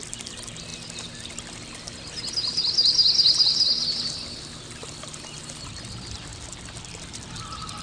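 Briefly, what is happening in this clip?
Corded electric drill boring into the wooden top of a deck post, with a steady motor whine. It runs in two goes.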